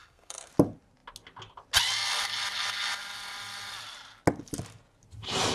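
Cordless electric screwdriver running for about two seconds, backing a case screw out of a DVR's case, with a few sharp clicks and knocks of the tool and screws before and after.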